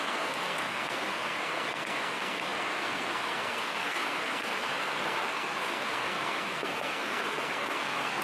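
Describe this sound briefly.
Steady rushing of flowing river water, even and unbroken, with a few faint clicks scattered through it.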